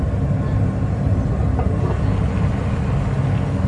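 Steady low kitchen rumble while the lid of an enamel cooking pot is lifted, with a couple of faint light knocks about halfway through.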